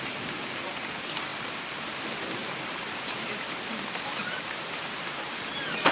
Mortsel, Mortsel, België - garden
this recording is made in my garden by 2 microphones
those microphones record each day automatic at 6, 12, 18 & 24